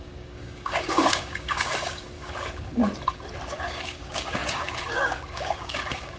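Pool water splashing and sloshing as children swim, duck under and resurface, in irregular bursts beginning about a second in.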